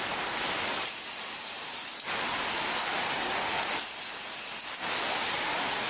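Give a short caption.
Loud, steady packaging-line machinery noise: robots and conveyors running.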